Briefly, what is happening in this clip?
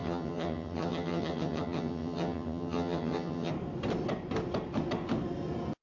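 A power hammer striking a glowing Damascus steel billet with rapid, evenly spaced blows, forging the pattern-welded steel.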